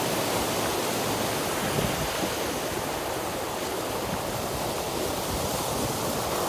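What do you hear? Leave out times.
Ocean surf breaking and washing up over a shore of coral rubble and rocks. It is a continuous rush that swells each time a wave comes in.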